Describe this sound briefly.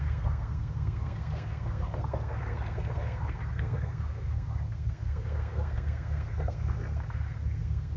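Calm sea lapping gently at the shore in small, irregular splashes, over a steady low rumble.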